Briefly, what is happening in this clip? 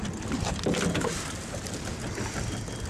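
Spinning reel's drag clicking as a hooked northern pike pulls line, over a steady rush of wind and water.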